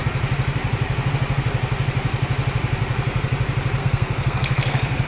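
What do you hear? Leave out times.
Small motorcycle engine running steadily with a fast, even pulse as the bike is ridden.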